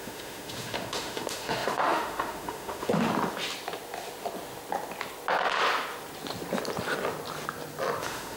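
Plastic parts of a Trixie Gambling Tower dog puzzle toy clicking and knocking against its wooden base as a dog noses at them. The knocks are irregular, and the loudest comes a little past halfway.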